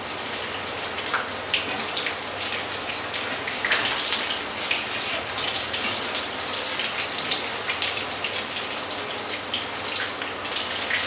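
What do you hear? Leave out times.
Fritters frying in a pan of hot shallow oil: a steady sizzle with dense crackling and spattering.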